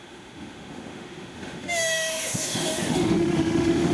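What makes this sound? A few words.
freight train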